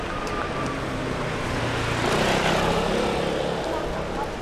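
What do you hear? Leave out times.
Road traffic: vehicle engines running.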